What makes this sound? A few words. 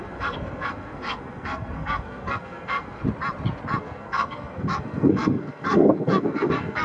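goose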